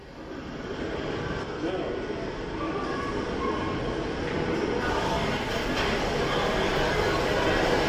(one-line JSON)
{"title": "Montreal: Fairview Shopping center - Fairview Shopping center", "description": "equipment used: PMD660 w/ two SM58s\nThere were a lot of people.", "latitude": "45.47", "longitude": "-73.83", "altitude": "45", "timezone": "America/Montreal"}